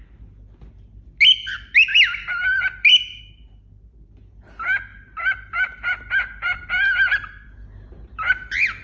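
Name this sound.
cockatiel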